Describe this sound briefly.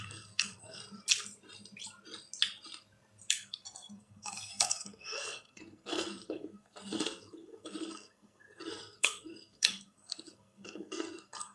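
Close-up eating sounds of a blue ice treat being bitten and chewed: a steady run of irregular sharp crackles and clicks over low chewing noise.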